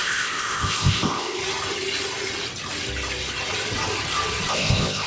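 Kitchen tap running steadily into a stainless steel sink, filling and rinsing a Joyoung soy milk maker's jug, with a couple of dull knocks, one about a second in and one near the end.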